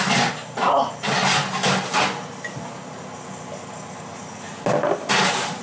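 A child gulping water from a glass, several quick swallowing and breathing noises, then a sharp knock about five seconds in.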